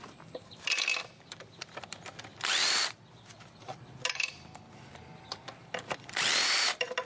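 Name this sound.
power ratchet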